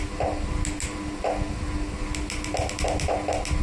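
Small plastic buttons, as on a remote control, clicked as the projector's file menu is stepped through: a few spaced clicks in the first half, then a quick run of about a dozen in the last two seconds.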